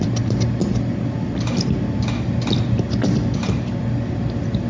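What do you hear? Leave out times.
Plastic squeeze bottle of ranch dressing being squeezed out, giving irregular small clicks and splutters, over a steady low hum.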